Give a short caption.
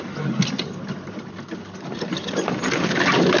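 Land Rover Discovery Mk1's engine running at low speed, heard from inside the cabin, with knocks and rattles from the bodywork.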